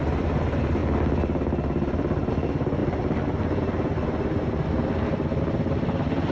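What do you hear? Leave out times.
Firefighting helicopter hovering low overhead: loud, steady rotor and engine noise.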